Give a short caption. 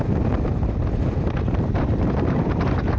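Loud, steady wind buffeting on the microphone of a Honda Africa Twin CRF1000L DCT motorcycle being ridden at about 50 km/h, mixed with the bike's engine and road noise.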